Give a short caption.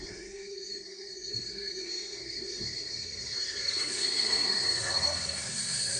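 Electric RC helicopter (Logo 500 with an Align 600MX brushless motor) flying with a steady high whine from motor and rotor, growing louder as it comes in close to land.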